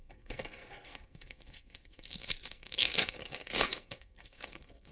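Foil wrapper of a Panini Donruss Optic baseball card pack crinkling as it is pulled from the box and torn open, the tearing loudest a little past halfway through, with a sharp crackle near the end.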